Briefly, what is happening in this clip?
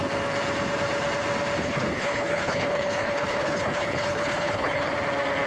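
Electric dirt bike's motor and drivetrain whining as it accelerates from a stop.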